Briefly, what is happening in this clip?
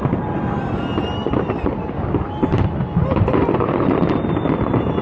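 Fireworks display: a dense, continuous barrage of bangs and crackling from aerial shells bursting one after another, with voices of the crowd underneath.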